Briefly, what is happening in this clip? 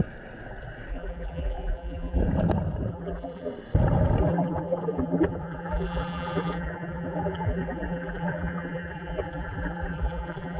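Scuba regulator breathing heard underwater.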